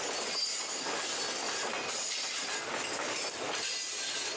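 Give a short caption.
RoadRailer highway trailers riding on rail bogies rolling past close by: steel wheels clacking over the rail joints with a high wheel squeal.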